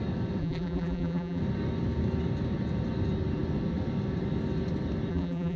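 Jet airliner engines heard from inside the passenger cabin while the aircraft taxis: a steady low rumble with a faint steady whine.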